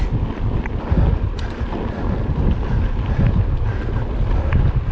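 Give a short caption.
Wind buffeting the microphone while riding a mountain bike at race speed, a gusting low rumble, with a few short sharp knocks from the bike.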